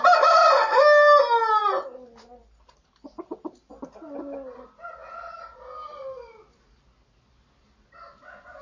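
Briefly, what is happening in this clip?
Aseel roosters crowing.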